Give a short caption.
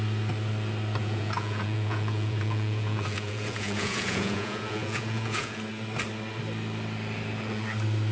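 Breville Juice Fountain Elite centrifugal juicer motor running with a steady hum, grinding leafy greens and other produce pushed down its feed tube.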